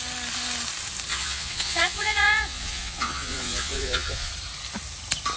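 Chicken feet sizzling in a large wok as they are stirred with a metal spatula. The spatula scrapes and now and then clicks sharply against the pan.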